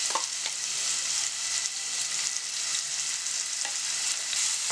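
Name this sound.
frying food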